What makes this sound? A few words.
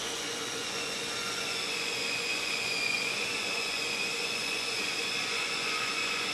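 diesel generator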